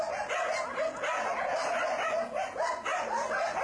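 Shelter dogs barking over one another in a continuous, overlapping chorus, several barks a second.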